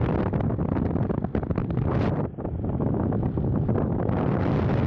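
Wind buffeting the microphone of a phone filming from a moving motorcycle, with engine and road noise underneath. The wind gusts harder about two seconds in and again near the end.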